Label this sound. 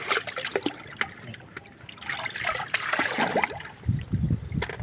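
water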